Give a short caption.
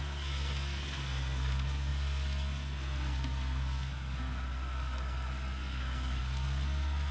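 John Deere 320D skid steer's diesel engine running steadily under work, its pitch dipping briefly and recovering a few times.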